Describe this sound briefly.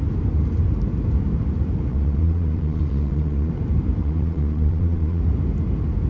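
Steady low rumble inside the cabin of an Airbus A319 airliner: engine and airflow noise, even throughout.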